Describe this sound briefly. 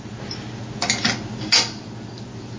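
Small metal clips clicking and clacking against the rim of an enamelware pot lid as they are clipped on: a handful of sharp clicks and light taps.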